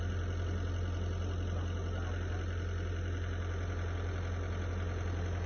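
Komatsu PC120-6 excavator's diesel engine running steadily, heard in the open engine bay beside the hydraulic control valve, with a strong, even low hum.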